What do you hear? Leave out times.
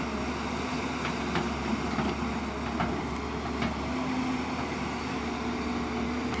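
JCB NXT 205 tracked excavator's diesel engine running steadily under load while it digs, its pitch shifting a little as it works.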